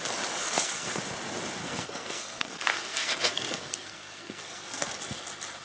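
Footsteps in deep powder snow: irregular crunches and swishes, with clothing rustling.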